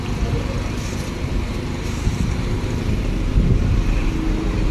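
Class 172 Turbostar diesel multiple unit pulling slowly into the platform and drawing to a stop, its underfloor diesel engines rumbling steadily.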